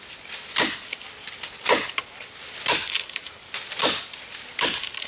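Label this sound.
chopping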